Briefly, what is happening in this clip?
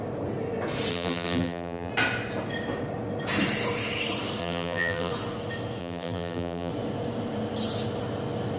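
Espresso machine steam wand hissing as milk is steamed in a metal pitcher.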